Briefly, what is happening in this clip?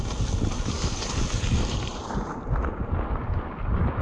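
Wind rushing over the camera microphone with the rumble and clatter of a mountain bike rolling fast over a wet, rocky dirt trail.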